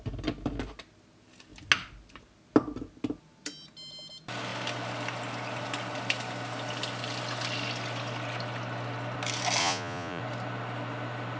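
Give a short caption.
Metal kitchen tongs clacking against a stainless mesh strainer and a frying pan as blanched pork back ribs are picked up and moved: a long run of sharp, irregular clicks and knocks.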